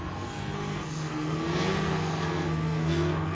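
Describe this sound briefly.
Several drift cars running in a triple tandem, their engines revving up and down together and getting louder as they approach.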